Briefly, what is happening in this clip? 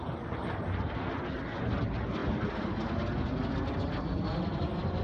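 Aero L-39C Albatros jet engine noise, loud and steady, from a jet diving overhead, its pitch sliding as it passes.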